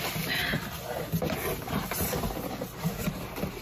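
Cardboard shipping boxes being opened and handled: a short scrape of cardboard sliding, then a sharp knock and several lighter knocks and rustles as shoe boxes are lifted out.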